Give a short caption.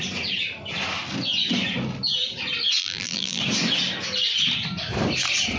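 Pet budgies chattering in a steady stream of rapid high chirps, with birds' wings flapping now and then as grain is put out for them.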